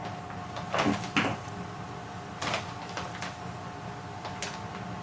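Hands squeezing and pulling apart sticky cloud dough made from conditioner and cornstarch on a plastic-covered table, with a few scattered slaps and knocks.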